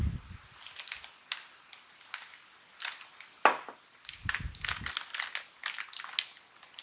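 A Clover Chips snack bag being handled and crinkled, giving a run of irregular crisp crackles with a sharp click about three and a half seconds in. Low handling bumps come at the start and about four and a half seconds in.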